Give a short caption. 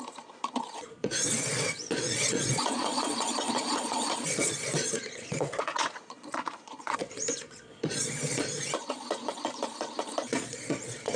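Sharpening stones of a Wicked Edge guided knife sharpener stroked along a clamped steel knife blade.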